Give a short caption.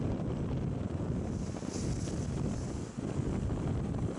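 Storm wind buffeting the microphone in heavy gusts over the rumble of rough surf.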